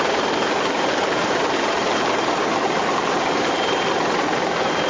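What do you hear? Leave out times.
Helicopter hovering low overhead: a loud, steady rush of rotor and downwash noise with a thin, steady high-pitched turbine whine on top.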